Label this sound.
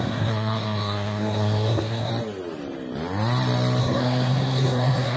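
chainsaw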